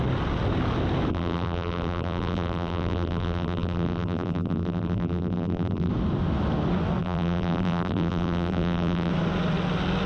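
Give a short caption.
A multirotor drone's motors and propellers buzzing steadily in flight, heard from the drone's own camera, mixed with rushing wind noise.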